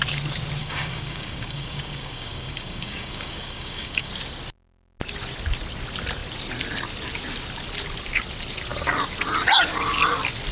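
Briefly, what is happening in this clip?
Wild boar sow and piglets foraging in wet ground: faint scattered rustling and ticking.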